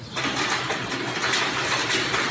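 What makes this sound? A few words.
photocopier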